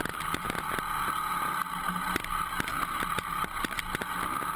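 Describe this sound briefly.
Dirt bike engine running steadily under way on a rough trail, heard close from a camera mounted on the bike, with frequent small knocks and rattles.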